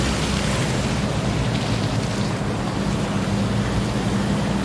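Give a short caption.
Small police patrol boats' engines running at speed with the rushing wash of their wake.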